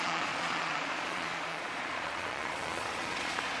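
A bus's engine hum fading as it drives away, over a steady wash of street traffic noise; the hum dies out about two seconds in.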